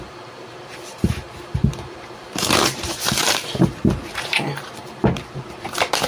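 Deck of divination cards being shuffled by hand: a few scattered knocks and a rustle at first, then a fast run of card snaps in the last couple of seconds.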